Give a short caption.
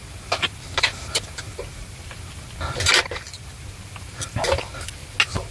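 Plastic Lego minifigures being handled and pressed onto the studs of Lego plates: a dozen or so scattered sharp clicks and taps at irregular intervals.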